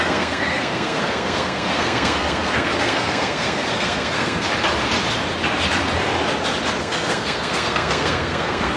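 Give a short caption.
A long freight train of tank wagons rolling past at speed: a steady loud noise of steel wheels on rail, with the clickety-clack of wheelsets over rail joints and gaps.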